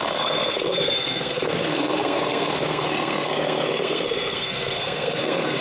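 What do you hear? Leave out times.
Electric hand mixer running, its beaters whipping egg whites and sugar into foam in a stainless steel bowl. A steady high motor whine throughout.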